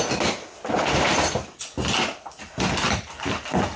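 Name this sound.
footsteps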